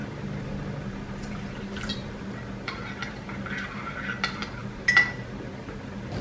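Metal spoon stirring a sauce in a small ceramic bowl: faint liquid sloshing with light clinks of the spoon against the bowl, the sharpest about five seconds in.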